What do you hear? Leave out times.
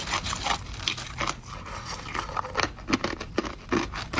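Hard clear ice cubes being bitten and crunched, a dense run of sharp, rapid crunches that goes on throughout.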